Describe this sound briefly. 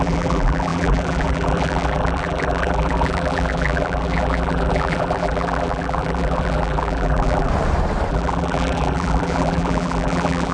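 Scammell Scarab three-wheeled tractor unit's engine running steadily as it tows a loaded flatbed trailer.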